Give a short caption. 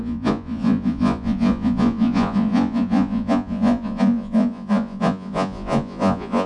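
Hand saw cutting through 2-inch PVC pipe.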